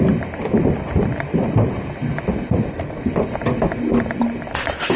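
A drift boat being rowed toward the bank: scattered knocks of the oars and boat, with water sounds and a short rushing noise about four and a half seconds in.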